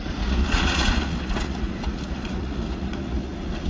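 John Deere 710L backhoe loader's diesel engine running under load, a steady rumble, with a brighter, noisier stretch about a second in.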